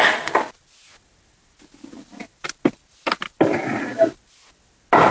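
Gas-spring standing desk converter being pressed down: a series of clicks and knocks and a short sliding hiss from its lift mechanism, then a louder knock near the end as the top settles.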